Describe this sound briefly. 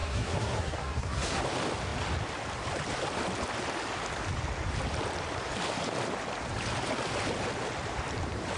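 Lake waves washing repeatedly onto a sandy beach, the wash swelling and ebbing, with gusting wind and a low rumble of wind on the microphone.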